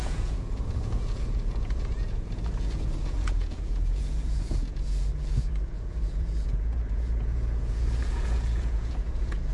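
Toyota 4x4 driving slowly through deep snow, heard from inside the cab: the engine runs as a steady low drone under road and tyre noise.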